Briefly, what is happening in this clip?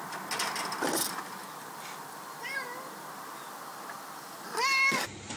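Domestic cat meowing.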